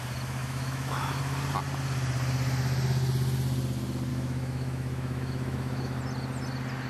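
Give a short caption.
Road traffic passing on a wet road, with the hiss of tyres.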